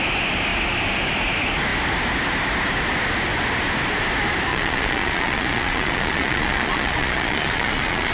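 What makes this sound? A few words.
waterfall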